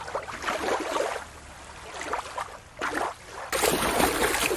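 Water splashing in irregular bursts as a plastic toy orca is swished and dunked by hand in shallow water, easing off in the middle and picking up again near the end.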